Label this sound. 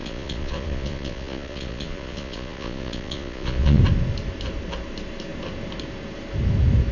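mouse click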